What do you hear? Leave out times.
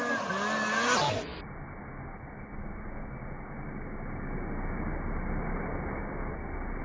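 Snowmobile engine running at high revs as the sled skims across open water.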